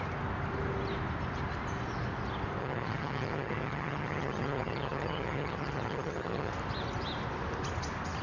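Outdoor ambience: a steady rushing noise with scattered short bird chirps and calls throughout.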